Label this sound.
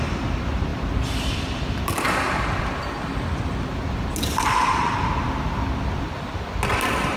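footsteps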